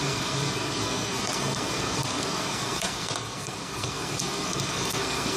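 A handful of small, sharp metallic clicks and taps from tweezers and a screwdriver on the tiny screws and metal brackets inside an iPhone 5 as the screws are put back. A steady low hum runs underneath.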